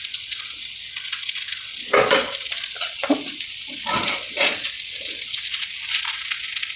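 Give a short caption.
Masala dosa sizzling on a hot tawa, with scattered scrapes and taps of a steel spoon and spatula against the pan.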